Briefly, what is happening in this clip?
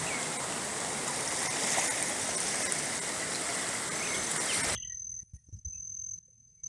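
Swollen, muddy river rushing fast over its bed.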